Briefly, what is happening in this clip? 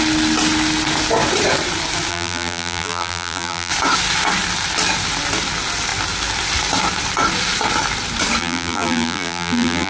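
Sliced onion, garlic and green chillies sizzling in mustard oil in an iron kadai, frying until the onion starts to colour. A spatula scrapes and clicks against the pan many times as they are stirred.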